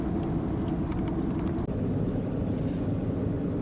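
Car engine and tyre noise heard from inside the cabin while driving on the open road: a steady low drone whose tone changes abruptly a little before halfway through.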